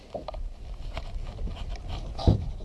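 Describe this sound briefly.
Small waves lapping against a small boat, with a steady low rumble of wind on the microphone and scattered knocks and rustles of handling.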